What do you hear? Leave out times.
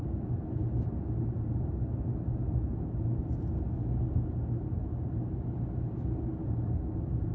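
Road noise inside a moving pickup's cabin: a steady low rumble of engine and tyres at highway speed.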